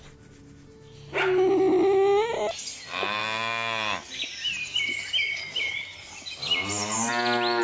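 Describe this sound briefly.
Cattle mooing: two long moos that rise and fall in pitch.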